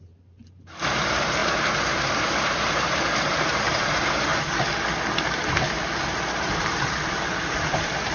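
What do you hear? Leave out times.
A wooden spoon clicking and scraping against a glass bowl as a thick chili-paste seasoning is scooped and stirred.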